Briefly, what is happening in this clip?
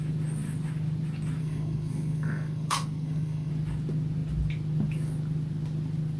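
Steady low electrical hum.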